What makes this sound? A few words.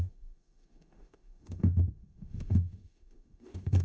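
kayak hull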